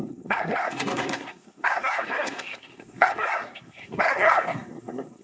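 A protection-trained dog barking in four loud bursts, each about half a second to a second long.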